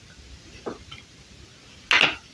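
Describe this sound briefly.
Small hard plastic toy furniture pieces being handled and set down on a hard surface: scattered light clicks and taps.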